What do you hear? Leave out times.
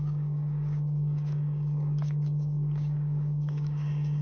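A foil sachet being squeezed out into a plastic cup, its contents pressed through a plastic squeezer clip, giving faint crinkles and small clicks. A steady low hum runs underneath throughout.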